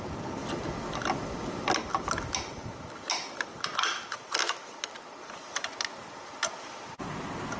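A lithium battery cell being pulled out of its snap-in plastic battery holder: a run of sharp plastic clicks and rustling handling over several seconds.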